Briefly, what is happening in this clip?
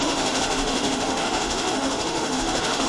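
Steam locomotive running, a steady noisy hiss and rumble of the engine at work.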